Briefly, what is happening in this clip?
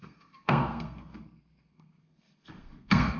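Claw hammer nailing a blue plastic electrical box onto a wooden wall stud.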